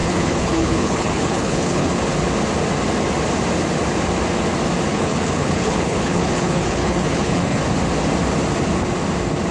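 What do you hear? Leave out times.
Large car ferry's diesel engines and propellers working as it docks: a steady heavy rumble with a low hum under a churning hiss.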